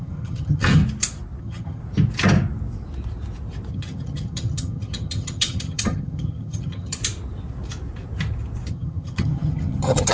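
Hand work fitting a rear sway bar and its bushing bracket under a car: scattered small metallic clicks and two louder knocks early on, then a longer rubbing noise near the end.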